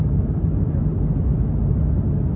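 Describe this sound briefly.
Steady cabin noise of an Airbus A330 in flight: an even rush of airflow and engine rumble, strongest in the low end, with no breaks or changes.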